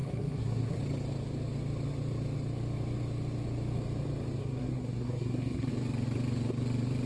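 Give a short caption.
Honda Rancher 420 ATV's single-cylinder engine running under steady, moderate throttle while riding a dirt trail, its pitch rising and falling gently as the throttle changes.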